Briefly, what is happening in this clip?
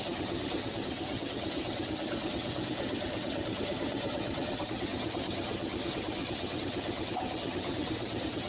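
Automatic wall-painting machine running: a steady mechanical hum with a strong high hiss as its spray gun sprays and the carriage travels along chain-driven rails.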